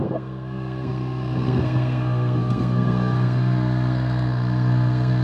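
A small motorboat's engine running steadily at cruising speed, a constant low hum. A rushing noise over it dies away about half a second in.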